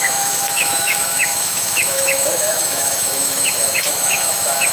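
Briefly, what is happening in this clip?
Insects chirring steadily at a high pitch.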